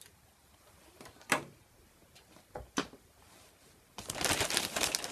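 A few soft scattered taps, then from about four seconds in a plastic bag rustling and crinkling steadily as it is handled to pull a packaged toy out.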